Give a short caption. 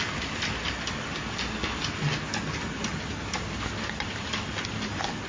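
A Hornby LB&SCR Terrier OO model steam locomotive runs on sectional track with its train of wagons and boxcars. The small wheels make a steady patter of many tiny clicks over the rail joints, over a faint motor hum.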